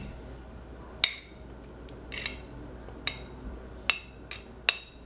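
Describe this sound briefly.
A spoon clinking against a ceramic serving dish and plastic cups as diced tomato is spooned into the cups.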